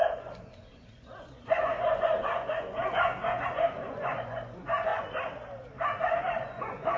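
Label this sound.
animal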